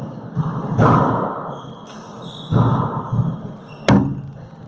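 Rubber handball being hit by hand and smacking off the court walls during a serve and rally, each hit loud and sudden with a booming echo in the enclosed four-wall court. The sharpest crack comes about four seconds in.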